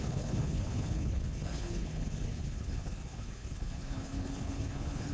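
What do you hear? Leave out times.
Porsche Cayman GT4 Clubsport's 3.8-litre flat-six heard from inside the cabin, running hard at high revs, with heavy road and wind noise.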